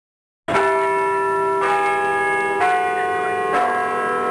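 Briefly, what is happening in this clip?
Bells ringing.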